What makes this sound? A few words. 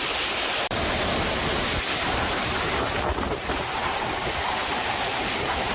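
hurricane wind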